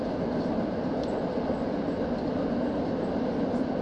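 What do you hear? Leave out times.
Tokyo Metro 9000 series subway train running through a tunnel, heard from inside the car: a steady rumble of wheels on rails.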